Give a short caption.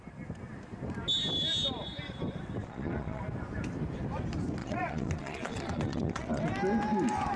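Outdoor voices calling and shouting during a football play.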